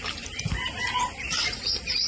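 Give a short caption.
Wild birds calling in dry bush: scattered short high chirps.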